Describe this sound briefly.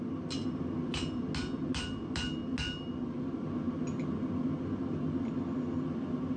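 Hand hammer striking a drift through the hot punched hole on the anvil to enlarge it, in several groups of ringing metal-on-metal blows.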